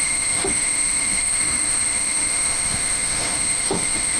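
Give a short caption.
A large knife pressing down through a slab of set peanut-jaggery candy, with scattered soft knocks of the blade on the wooden board beneath. Over it runs a steady, high-pitched drone of insects.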